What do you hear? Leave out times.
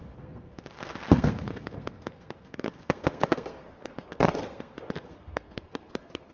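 Fireworks bursting in the sky.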